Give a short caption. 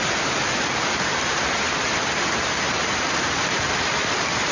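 Steady summer rain falling on forest leaves, a constant patter with a few louder single drops now and then.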